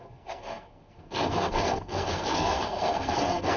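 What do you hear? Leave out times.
Abrasive paper rubbed back and forth by hand over the epoxy-glassed fillet along the inside of a plywood hull chine. The quick scratchy strokes come in bursts with short pauses.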